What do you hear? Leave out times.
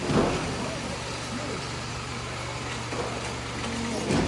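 Street sound dominated by a vehicle engine idling steadily, a low even hum, with voices in the background.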